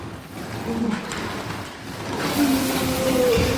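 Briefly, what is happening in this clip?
Coconut-frond broom (salu) swept hard across a wooden floor ahead of a sliding brass pot.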